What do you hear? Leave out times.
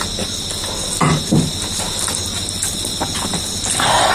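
Crickets trilling steadily in the background. Over them come intermittent close eating sounds: chewing and lip smacks as rice and chicken are eaten by hand.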